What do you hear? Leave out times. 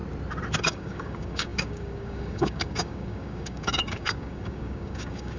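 Garlic cloves being broken apart and peeled by hand on a wooden cutting board.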